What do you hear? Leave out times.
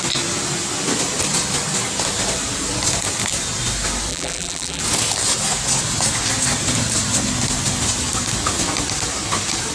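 Handling noise.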